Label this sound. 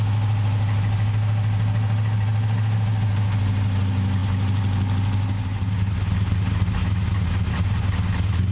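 car engine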